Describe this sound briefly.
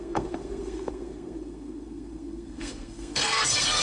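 A spinning machine runs with a loud steady whine and a high, piercing tone.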